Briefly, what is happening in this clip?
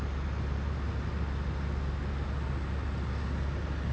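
Steady low droning hum over an even hiss, with no change throughout.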